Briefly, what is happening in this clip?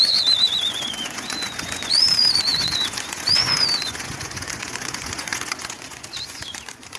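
A flock of domestic pigeons taking off together with a clatter of wings while a handler whistles: one short steady whistle.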